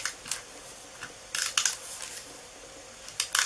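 Snail tape-runner adhesive drawn in short strokes around the edge of a paper lace doily, giving small crackling clicks in three short bursts, with paper rustling under the hands.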